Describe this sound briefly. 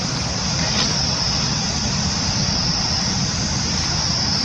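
Steady outdoor background noise: a constant high-pitched hiss over a low rumble, with a few faint clicks.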